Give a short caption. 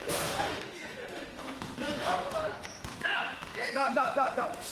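A basketball bouncing on a sports-hall floor in repeated thuds, with players' voices and shouts in the large hall.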